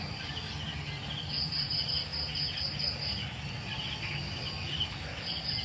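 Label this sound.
insect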